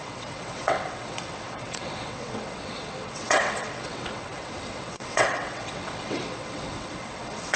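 Knife chopping jiló (small bitter eggplants) into quarters on a plastic cutting board: four sharp knocks of the blade meeting the board, about two seconds apart.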